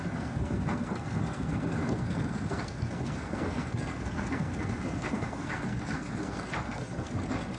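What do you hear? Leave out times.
Grimme Rexor 630 self-propelled sugar beet harvester unloading its bunker on the move: a steady clatter of sugar beets tumbling off the unloading conveyor into a trailer, over the low running of the machine.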